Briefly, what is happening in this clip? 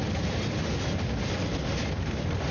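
Horse-drawn tram rolling along its rails: a steady low rumble from the wheels on the track.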